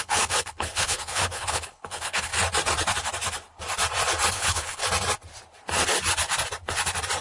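Drawing pencil scratching quickly over sketchbook paper in runs of dense back-and-forth strokes, with brief pauses every couple of seconds as the hand lifts.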